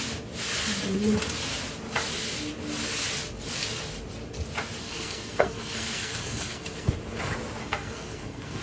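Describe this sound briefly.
Printed fabric of a finished skirt rustling and rubbing against a table top as it is smoothed, spread out and folded by hand, in irregular swishing strokes with a few sharp clicks.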